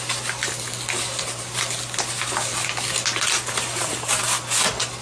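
Plastic clamshell packaging with a cardboard backing being pried and torn open by hand: a run of crinkling crackles and sharp clicks, busiest in the second half.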